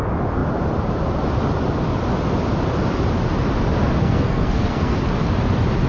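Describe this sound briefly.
Wind blowing across the microphone with the sea washing against the jetty rocks.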